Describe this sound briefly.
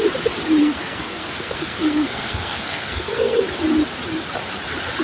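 Pigeons cooing faintly.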